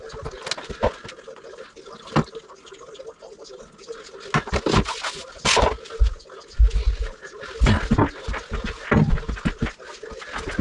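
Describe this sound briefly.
Water being bailed out of a toilet bowl into a plastic basin: irregular splashes and dribbles with knocks and clatter of the basin, over a faint steady hum.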